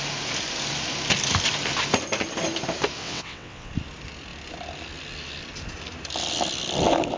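BMX bike rolling on asphalt, its chain and freewheel rattling with scattered sharp clicks. Near the end comes a cluster of harder knocks as the bike hops onto a steel flat rail.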